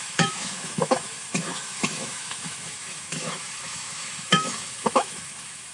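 A metal spatula stirring an onion and spice masala frying in a karahi. It makes irregular clacks and scrapes against the pan, some ringing briefly, over a steady sizzle, with a quick run of four clacks near the end.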